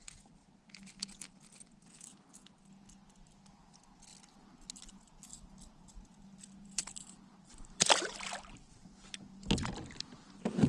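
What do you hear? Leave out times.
Light clicks and knocks of gear being handled on a plastic fishing kayak.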